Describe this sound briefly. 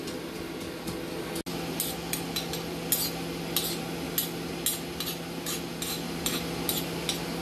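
Stone pestle knocking and grinding garlic in a marble mortar: a string of irregular sharp knocks and scrapes. A steady low hum runs underneath.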